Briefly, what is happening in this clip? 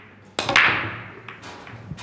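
Heyball break-off.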